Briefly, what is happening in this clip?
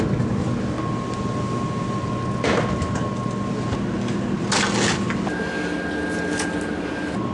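Items being handled in an open refrigerator: a sauce bottle lifted from the door shelf, and a handful of short knocks and clinks of containers being moved.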